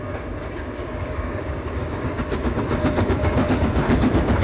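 LMS Black Five steam locomotive No. 45407 working a train, its exhaust chuffing in a fast, even beat over a rumble, growing louder from about halfway through as it draws near.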